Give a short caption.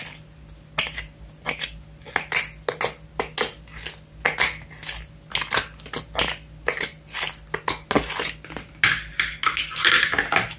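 Hands working clear slime and a plastic compartment box of sequins and charms: irregular sharp clicks, crackles and sticky pops.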